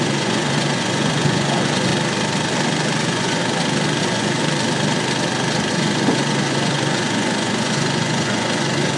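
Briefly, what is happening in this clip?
A heavy engine idling steadily, an unchanging low hum with no revving or breaks.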